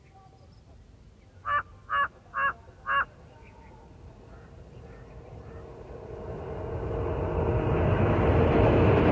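A bird gives four short calls in quick succession about one and a half seconds in. Then an approaching electric-locomotive-hauled passenger train is heard as a rumble with a steady hum, growing steadily louder through the second half.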